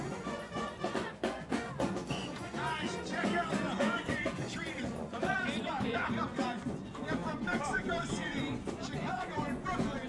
Surf Ave, Brooklyn, NY, USA - Coney Island Mermaid Parade, 2019
Coney Island Mermaid Parade, 2019
Zoom H6
22 June 2019, 14:31